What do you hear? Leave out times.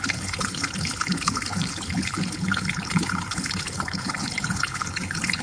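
Steady trickling and bubbling water of a goldfish tank's circulation, a constant splashy hiss with fine crackle.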